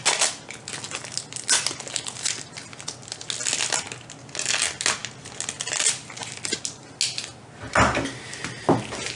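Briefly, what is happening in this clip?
Card packaging being opened by hand.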